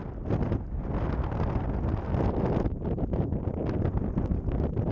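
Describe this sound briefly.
Hoofbeats of ridden horses walking on a stony dirt track, a steady irregular clopping, with wind noise on the microphone.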